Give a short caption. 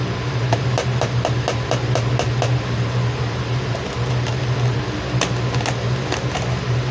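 Hard plastic toy handbag clicking and tapping as it is handled.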